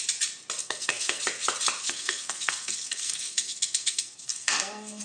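Spice shaker of dried minced onion shaken over a mixing bowl: a quick run of sharp rattling shakes that stops a little before the end.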